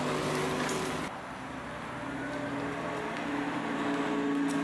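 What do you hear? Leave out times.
Renault ZOE's pedestrian warning sound (the "spaceship sound"), a steady low hum under a shifting pattern of higher tones, with tyre noise as the electric car passes.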